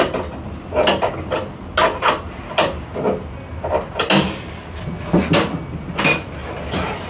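Irregular clicks and knocks of parts being worked by hand inside a disassembled Lavazza Espresso Point EP 2100 coffee machine. A few louder knocks near the end carry a short metallic ring.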